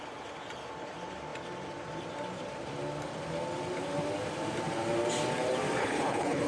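Merseyrail Class 507 electric multiple unit running on the line, its motors giving a whine that slowly rises in pitch over a rumble, growing steadily louder.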